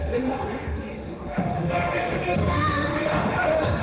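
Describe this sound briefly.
Basketball being dribbled on a hardwood gym floor during a game, a series of low thuds with short high squeaks, echoing in a large hall.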